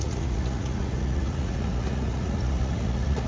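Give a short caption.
Bobcat E26 compact excavator's engine running steadily.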